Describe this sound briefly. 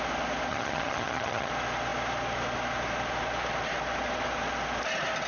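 Log truck running steadily.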